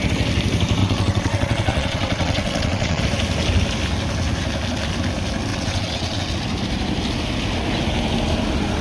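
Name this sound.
vehicle engine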